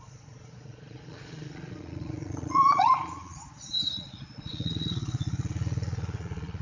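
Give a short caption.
A convoy of motor scooters riding past with their engines running.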